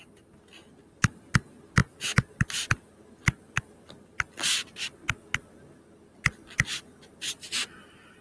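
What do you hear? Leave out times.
Stylus tapping and scratching on a tablet screen during handwriting: irregular sharp clicks as the pen tip meets the screen, with short scratchy strokes between them.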